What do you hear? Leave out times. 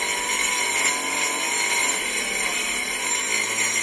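Home-built mini table saw, its small circular blade belt-driven by a cordless-drill motor, runs free with a steady whine.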